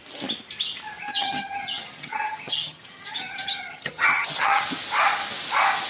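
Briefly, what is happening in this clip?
Rural outdoor animal sounds: short bird chirps.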